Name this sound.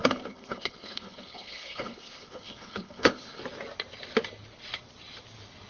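camera push cable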